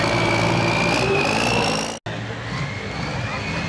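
Modified Ford 9600 diesel pulling tractor running hard under load, with a high whine slowly rising in pitch. It cuts off abruptly about halfway through. A second diesel pulling tractor follows, a little quieter, with its own whine rising.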